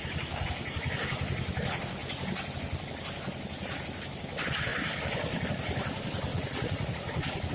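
A low, steady engine hum, like an idling motor, with short high chirps every second or so. About four and a half seconds in, a hiss of noise joins it.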